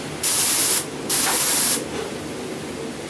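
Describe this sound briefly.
Airbrush spraying red paint in about eight short bursts of hiss, the later bursts shorter, as thin coats are built up on the lure's gill area.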